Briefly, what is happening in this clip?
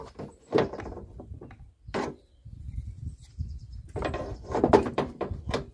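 Dent work on a Volvo V70's front wing: scattered knocks and rumbling noise from metal being levered.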